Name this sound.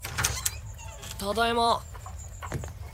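voice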